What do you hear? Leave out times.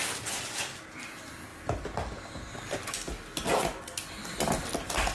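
Plastic shrink-wrap crinkling and rustling in several separate bursts as it is worked off a hockey card hobby box by hand, with light knocks of the box being handled.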